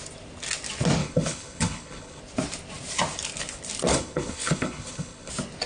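Hands turning slices of spice-coated corned beef over in a plastic tub: soft, irregular handling sounds of meat and rub against plastic, with two louder knocks, about half a second in and just past three and a half seconds in.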